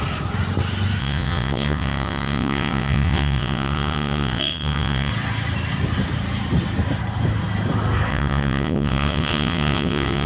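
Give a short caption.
Street traffic heard from a moving auto-rickshaw, a steady rumble and road noise.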